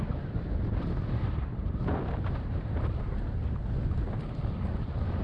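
Strong wind buffeting the microphone of a camera on a moving bicycle: a loud, steady, low rumble, with a brief stronger gust about one and a half seconds in.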